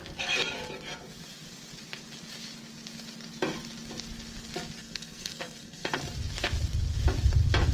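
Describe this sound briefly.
Crumbled smoked breakfast sausage sizzling on a hot steel flat-top griddle while a metal spatula scrapes and taps the griddle top, chopping and turning the meat.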